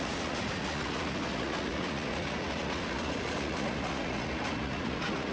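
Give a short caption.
Freight cars rolling past close by: a steady rumble of steel wheels on the rails.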